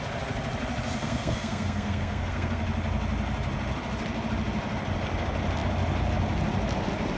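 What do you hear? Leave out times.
Semi-truck's diesel engine running at low speed while the tractor-trailer backs up, a steady low rumble.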